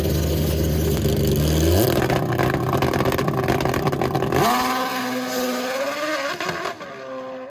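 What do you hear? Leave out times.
Drag-racing motorcycle engine held at steady revs on the starting line.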